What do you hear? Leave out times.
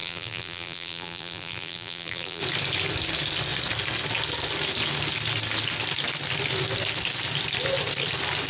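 Battered chicken pieces deep-frying in hot oil in a steel pan: a steady sizzle dense with fine crackles, while a metal spoon turns the pieces.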